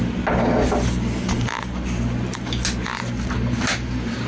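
A few short, sharp clicks and clinks of small metal cat-food bowls being handled, over a steady low hum.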